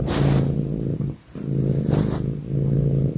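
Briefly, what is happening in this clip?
Orange-and-white kitten purring steadily as its head and cheek are rubbed.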